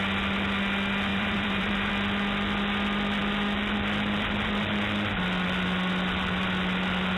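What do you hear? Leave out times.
Onboard sound of a race vehicle's engine running hard at high revs through a lap, its pitch holding near-steady with small steps, over heavy wind rush.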